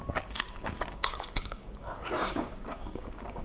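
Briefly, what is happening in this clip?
A person chewing soft boiled dumplings, with wet smacking mouth sounds and frequent irregular clicks.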